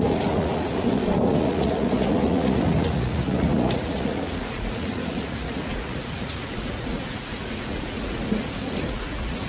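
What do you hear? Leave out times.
Steady rainfall with rolling thunder.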